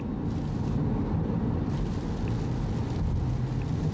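Steady low rumble inside the cabin of a 2014 GMC Terrain at about 53 mph on a wet highway: tyre and road noise mixed with its 2.4-litre four-cylinder engine at cruise.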